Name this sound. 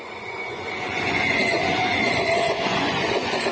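train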